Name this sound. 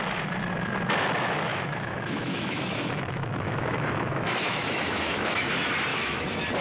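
tornado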